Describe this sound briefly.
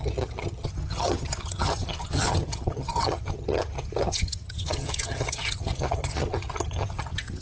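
Close-miked eating.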